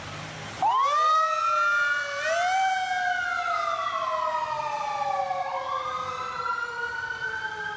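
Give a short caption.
A fire truck's engine rumbles.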